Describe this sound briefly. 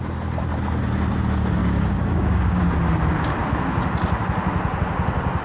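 Honda Monkey mini motorcycle's single-cylinder engine running under way, with wind and road noise rushing over the microphone.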